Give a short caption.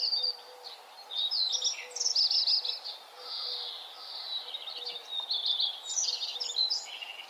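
Birdsong: many bright chirping and trilling phrases from small birds, coming in clusters with short pauses, over a steady faint background hum.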